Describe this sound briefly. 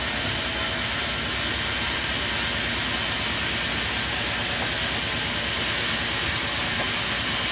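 Machinery running with a steady, even rushing noise, no clear beat or pitch and no sudden strokes.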